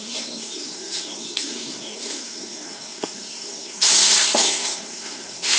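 Mustard seeds hissing and rattling across a bamboo winnowing tray as they are worked by hand: a few faint ticks at first, then two loud swishing bursts of about a second each, the first about halfway through and the second near the end.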